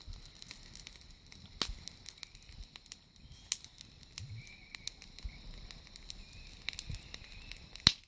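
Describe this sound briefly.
Wood fire burning in a fire pit, crackling with frequent sharp pops and snaps, a couple of them much louder than the rest.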